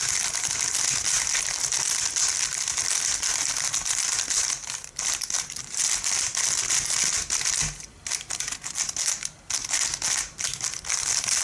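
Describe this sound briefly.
GAN 356 Air SM magnetic speedcube being turned fast.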